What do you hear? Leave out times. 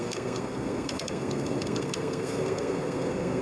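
Steady road and engine noise inside a Chevrolet Spark's cabin while driving.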